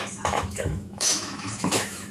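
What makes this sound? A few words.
handling noise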